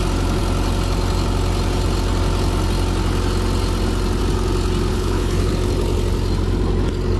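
Small diesel engine of a Carrier trailer refrigeration unit running steadily at low speed after start-up, as it does until the engine warms up. It runs evenly and healthily, with no sign of trouble.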